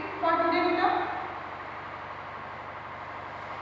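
A woman speaking for about the first second and a half, then only a steady background hiss.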